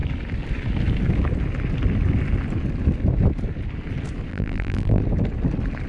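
Mountain bike riding down a dirt trail: wind buffeting the microphone over the rolling of tyres on dirt and stones, with scattered clicks and rattles from the bike over bumps.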